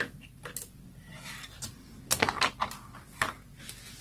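Light clicks and taps of plates and sheets being handled and set down on a hot-foil press's plastic platform: scattered single clicks with a quick run of several about halfway through.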